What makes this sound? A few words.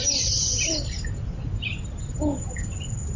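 insect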